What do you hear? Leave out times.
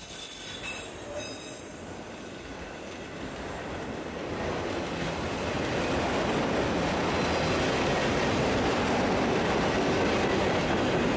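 Autorack freight cars rolling by, with a steady noise of steel wheels on the rails.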